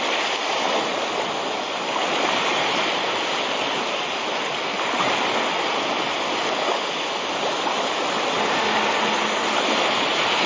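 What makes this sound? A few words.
water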